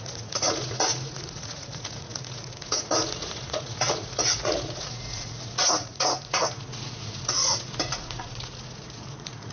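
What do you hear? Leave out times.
Fried rice sizzling in a wok while a metal spatula stirs, tosses and scrapes it against the pan, in irregular strokes over a steady frying hiss.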